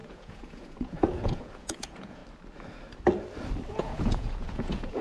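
Mountain bike rolling over a rocky, leaf-covered forest trail: tyre noise on dirt with scattered knocks and rattles of the bike, louder and rougher over the last couple of seconds.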